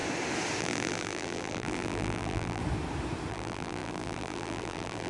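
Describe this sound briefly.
Surf breaking and washing up a sandy beach: a steady, continuous rush of waves.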